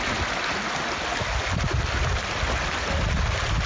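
Small mountain stream running over rocks, an even rushing hiss, with irregular low rumbles underneath.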